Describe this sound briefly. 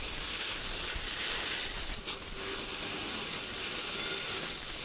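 Oxy-gas cutting torch cutting through a steel car leaf spring: a steady hiss from the flame and oxygen jet, with crackling from the cut.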